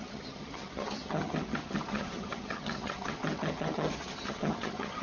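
A sponge dabbing acrylic paint, heard as irregular runs of soft, quick taps.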